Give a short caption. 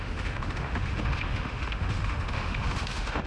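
Wind buffeting a helmet camera's microphone with a heavy, gusty rumble as a steel hardtail mountain bike rides fast down a trail covered in dry leaves. Tyres hiss and crunch through the leaves, with a few sharp knocks from the bike over roots and rocks.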